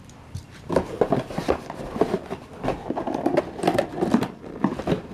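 Cardboard box and plastic packaging being handled: irregular rustling, crinkling and small knocks as an RC controller is taken out of its box, starting about a second in.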